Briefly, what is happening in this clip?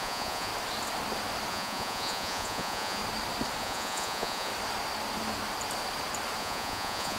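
Insects singing: a steady high-pitched drone that does not let up, over a soft background hiss.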